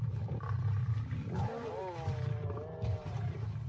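Male lion growling continuously as he mauls a spotted hyena. A high, wavering cry, the hyena squealing under attack, rises over the growl about two seconds in.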